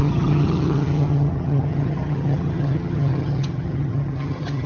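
A motor vehicle's engine running at a steady pitch, dropping away about four seconds in.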